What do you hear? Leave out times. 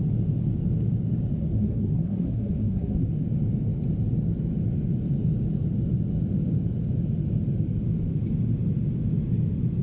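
Steady low roar of a jet airliner's engines and rushing air, heard from inside the passenger cabin during the climb after takeoff.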